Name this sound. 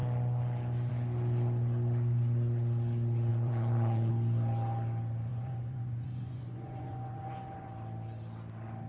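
light aircraft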